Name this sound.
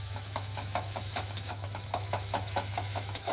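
spatula stirring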